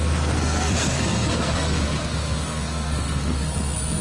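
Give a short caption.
Diesel truck engines labouring up a steep climb, passing one after another; the drone swells as each truck comes close and fades as it goes.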